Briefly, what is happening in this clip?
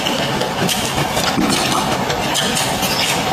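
Eating sounds: chewing with small wet mouth clicks, and chopsticks picking at food in a paper takeaway box.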